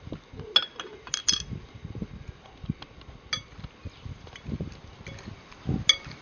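Two metal forks stirring cherries in a glass bowl, clinking sharply against the glass about six times, with softer stirring sounds in between.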